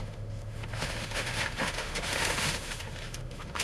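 Tissue paper rustling and crinkling as it is handled around a wrapped ceramic birdhouse, a dense irregular crackle that picks up about a second in.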